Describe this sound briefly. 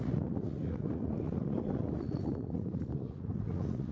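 Wind buffeting the camera microphone.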